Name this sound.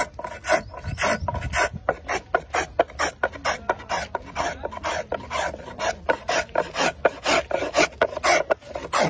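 hand plane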